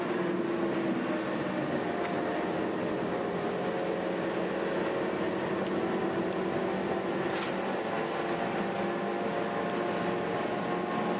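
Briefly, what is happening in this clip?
Suzuki Swift Sport's four-cylinder engine running at speed, heard inside the stripped, roll-caged cabin over steady wind and road hiss.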